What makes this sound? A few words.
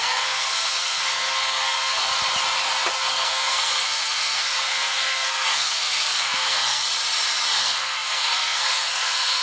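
hair dryer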